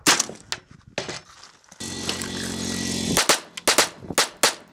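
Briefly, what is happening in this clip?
Firearms shooting on a range.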